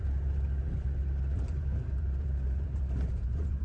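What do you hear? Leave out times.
Land Rover Defender Td5 five-cylinder turbodiesel driving along at a steady pace, a loud, even low drone of engine and road noise heard from the cab with the bonnet off. The engine, just rebuilt after a blown head gasket, is running nicely.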